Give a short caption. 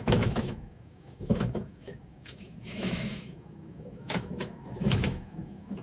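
Irregular knocks and thuds of bare feet shifting on a split-bamboo floor, with a steady high-pitched insect drone underneath.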